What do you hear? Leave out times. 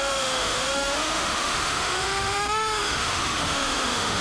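Small single-cylinder nitro glow engine of a Kyosho Inferno MP9 1/8-scale RC buggy, heard loud and close.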